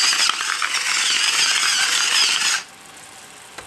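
A salt mill grinding salt: a steady, unbroken grinding that stops suddenly a little under three seconds in.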